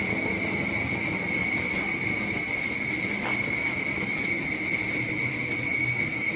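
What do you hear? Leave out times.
Insects chirring in a steady, high-pitched drone that neither rises nor falls.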